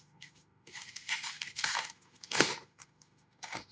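A foil trading-card pack wrapper being torn open and crinkled, for about a second and a half, followed by two sharp taps of cards set down on a glass tabletop.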